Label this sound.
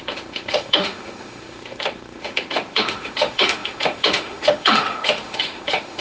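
shop press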